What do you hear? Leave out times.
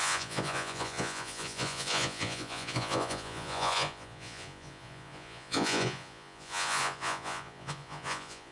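Metal springform cake pan and a spoon being handled: scattered clinks, taps and scrapes with a couple of sharper knocks.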